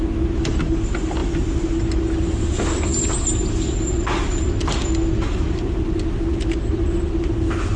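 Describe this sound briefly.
Steady low rumble and hum of an indoor shooting range's ventilation system, with scattered light clicks and clinks.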